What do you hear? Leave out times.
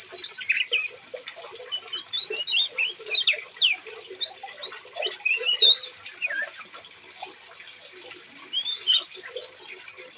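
Young Oriental magpie-robin, about three months old, singing a fast, irregular jumble of short chirps and whistles.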